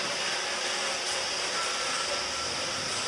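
Steady shop-floor machinery noise, a loud even hiss with a hum beneath it, with a faint high steady tone coming and going from about halfway.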